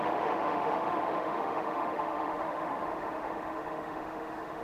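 An engine running steadily with a constant hum, growing slightly quieter toward the end.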